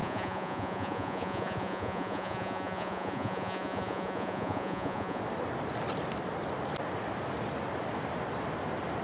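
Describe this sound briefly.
Hooked black bass splashing at the water's surface while an insect trills steadily at a high pitch.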